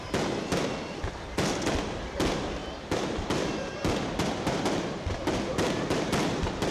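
Aerial fireworks shells bursting in a dense barrage, about two to three booms a second with no let-up, overlapping one another.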